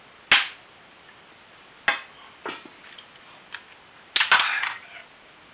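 Cookware clinking: a utensil knocking on a frying pan and a glass lid set on the pan, a series of about six sharp clinks and clatters, with a short cluster of them a little before the end.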